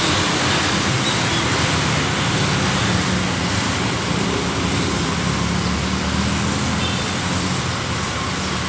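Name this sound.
traffic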